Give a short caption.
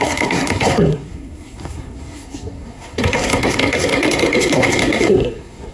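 Singer 138K industrial sewing machine running fast, stitching along the edge of a fleece blanket. It runs in three spells.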